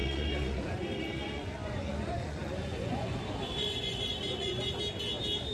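Vehicle horns honking in street traffic: a honk of about a second, a shorter one just after, then a longer, steady honk from about three and a half seconds in. A crowd's chatter runs underneath.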